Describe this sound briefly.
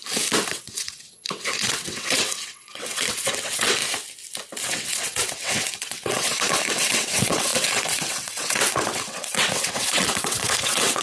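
Black plastic and bubble-wrap parcel packaging being torn open by hand.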